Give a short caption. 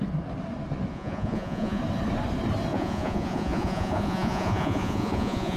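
Passenger train of green heritage coaches rolling past close alongside the platform, its wheels clicking over the rail joints.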